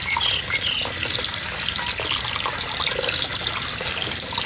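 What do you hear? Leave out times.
Water from a garden hose's brass fitting running steadily into the plastic top reservoir of a GreenStalk vertical planter as it fills, a steady hiss and splash.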